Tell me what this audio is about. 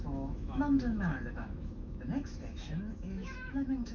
Soundscapes > Indoors
An interior recording of a train.
ambience, filed, interior, recording, Talking, Tannoy, train